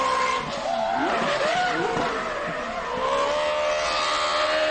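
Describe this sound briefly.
Ferrari 458 V8 in a Toyota GT86 drift car, revving up and down high in its range as the car slides sideways.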